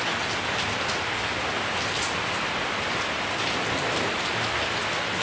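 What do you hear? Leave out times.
Steady rain falling on wet concrete paving and broad leaves: an even hiss with scattered close drops ticking through it.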